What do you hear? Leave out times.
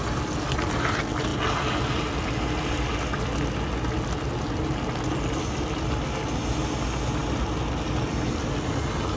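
Pan of ground beef, rice and tomato sauce simmering steadily on the stovetop. A few clicks and scrapes of a spatula against the pan come as shredded cheese is stirred in.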